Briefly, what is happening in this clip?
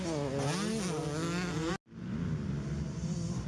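Motocross dirt bike engines revving hard as the bikes ride the track, the pitch climbing and dropping again and again through the gears.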